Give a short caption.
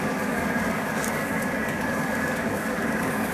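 Stick welding arc crackling and sizzling steadily as a nickel-iron 55 (ENiFc-CI) electrode is run, joining a mild steel plate to a cast iron brake drum.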